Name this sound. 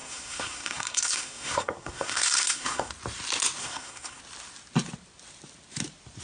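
slime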